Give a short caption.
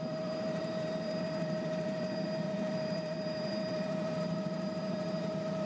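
Aircraft engine noise heard from inside the cabin in flight: a loud, steady drone with a constant hum and a clear held tone, unchanging throughout.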